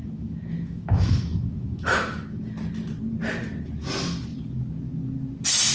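A woman's sharp, forceful breaths while lifting a kettlebell: about five short exhalations a second or so apart, the loudest near the end. A dull low thump comes with the first breath about half a second in.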